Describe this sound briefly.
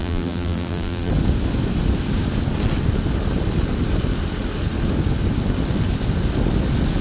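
Briggs & Stratton single-cylinder four-stroke kart engine running hard near full throttle at racing speed, with wind noise over the camera.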